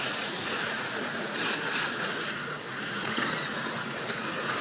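1/10-scale electric 2WD RC buggies racing on a dirt track: a steady hiss of small brushless motors and tyres on dirt, with a faint high whine.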